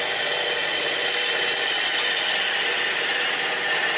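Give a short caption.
Spindle gouge cutting a spinning wood blank on a lathe: a rasping hiss of shavings that swells and eases in several passes as the tool is worked around the rounded end.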